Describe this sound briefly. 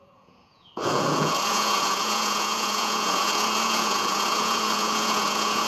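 A few knocks.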